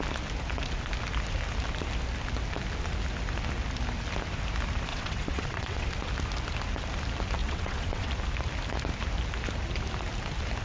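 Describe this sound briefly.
Gentle autumn rain falling steadily, with many close drops ticking sharply one by one on nearby surfaces.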